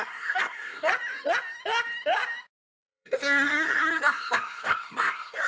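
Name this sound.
laughter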